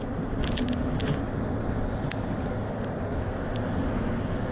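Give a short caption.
Mercedes-Benz Citaro C2 city bus idling at a stop, a steady low engine rumble, with scattered sharp clicks throughout.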